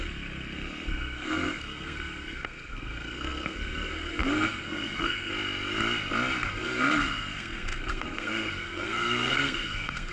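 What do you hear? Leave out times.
Dirt bike engine revving up and falling back again and again as the throttle is worked through a slow, technical trail section, with clattering from the bike over the rough ground.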